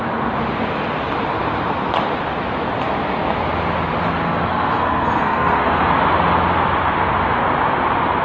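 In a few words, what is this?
street traffic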